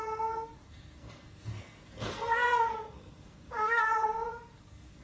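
A cockatoo imitating a cat's meow: three drawn-out, meow-like calls, each about a second long, with pauses between them.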